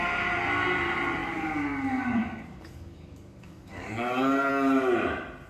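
Cattle mooing twice: a long call that drops in pitch at its end, then a shorter call about three and a half seconds in that rises and falls.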